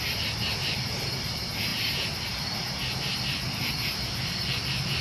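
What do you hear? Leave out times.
A chorus of crickets chirping in a steady, pulsing rhythm, with a low hum underneath.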